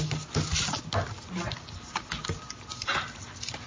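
Irregular sharp clicks and light crinkling as the drain wire is pulled out of a double-wall shielded RF Armor cable and the wire and cable are handled on a tabletop.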